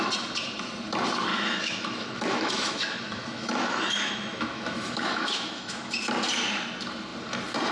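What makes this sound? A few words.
tennis ball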